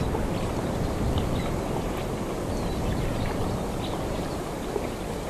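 Open-air ambience: a steady low wind rumble with faint, scattered chirps of small birds.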